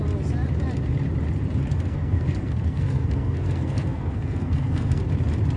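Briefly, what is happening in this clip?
Steady road noise inside a moving motorhome's cab.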